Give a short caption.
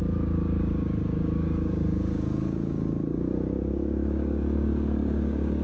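ATV engine running steadily while riding.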